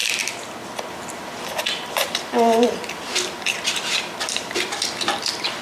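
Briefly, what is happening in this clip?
A toddler biting and chewing raw broccoli: scattered soft crunches and wet mouth clicks.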